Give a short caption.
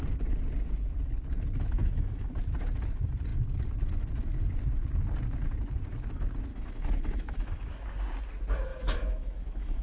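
Mountain bike descending a trail at speed, heard from a bike-mounted action camera: wind buffeting the microphone as a steady low rumble, with a constant rattle and knocks from the tyres and bike over gravel, rocks and roots.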